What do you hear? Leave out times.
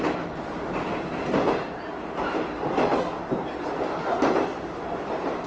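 Diesel railcar running along jointed single track, heard from inside beside the driving cab.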